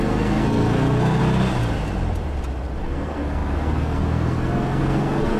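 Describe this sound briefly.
1955 Porsche 356 Pre-A Speedster's air-cooled flat-four engine pulling the car along, heard from the open cockpit.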